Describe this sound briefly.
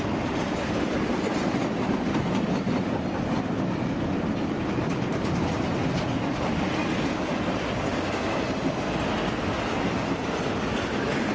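Empty double-stack intermodal well cars of a freight train rolling past close by: a steady wheel-on-rail rumble with the clickety-clack of wheels striking rail joints.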